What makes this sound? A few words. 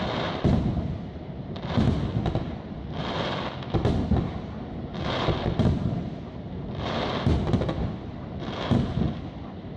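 fireworks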